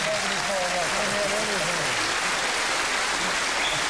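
Studio audience applauding steadily, with a man's voice over the applause for the first two seconds or so.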